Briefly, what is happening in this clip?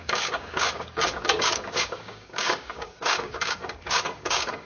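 Ratchet wrench clicking in quick runs with short pauses between strokes as it unscrews the last bolt holding a Lexus GX470 running board to the frame.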